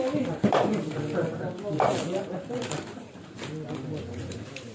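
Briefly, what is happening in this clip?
Cleavers chopping cooked meat on a wooden chopping block.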